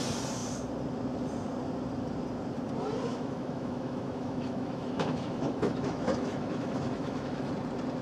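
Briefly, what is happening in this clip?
Siemens Desiro ML electric multiple unit standing at a station platform with its doors open, its onboard equipment giving a steady electric hum.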